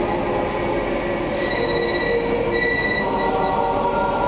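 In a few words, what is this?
choir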